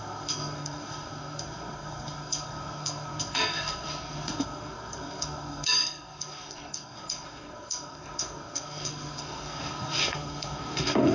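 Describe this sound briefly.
A spreading knife clicking and scraping against a chocolate sponge sheet and its tea towel while whipped cream is smoothed over it: scattered light clicks and taps, with a few louder knocks.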